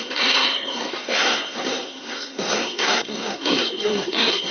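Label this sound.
rubbing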